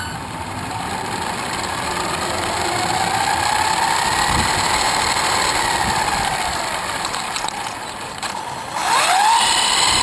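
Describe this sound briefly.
Brushless electric drive of an Axial Exo RC buggy (Tekin RX8 speed controller, 4600 four-pole motor on a 3S battery) whining as it drives over pavement, the pitch sliding up and down with the throttle over tyre rumble.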